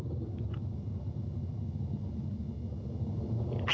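A steady low rumble with no pitch to it, with a couple of faint ticks a little under a second in.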